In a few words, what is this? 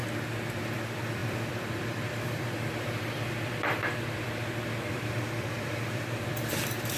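spoon and pan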